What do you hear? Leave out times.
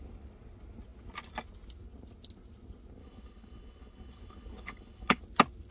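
A hatchet knocking down on a small upright piece of firewood set on a log block. A few faint handling clicks.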